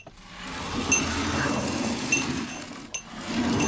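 Short, high glassy clinks repeating about once a second over a low, swelling drone, with a couple of sharp clicks at the start.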